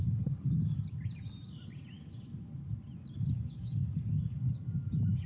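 Male blue-and-white flycatcher singing: a run of short, high whistled notes, over a steady low rumble.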